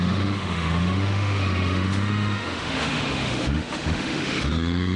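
Truck engine sound revving up, then running steadily at a low pitch. It revs up again near the end, with a few sharp knocks in between.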